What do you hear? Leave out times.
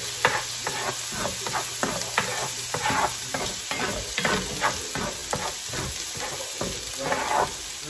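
Minced garlic sizzling in hot pork fat and coconut oil in a cast-iron skillet as it sautés to brown, with a spatula scraping and knocking against the pan in irregular strokes as it is stirred.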